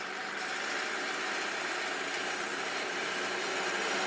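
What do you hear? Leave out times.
Caterpillar D7 crawler bulldozer working, its diesel engine running under load with the crawler tracks clanking irregularly.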